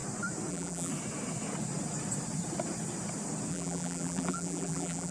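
Insects chirring outdoors: a steady high-pitched drone, with a few faint short chirps over it.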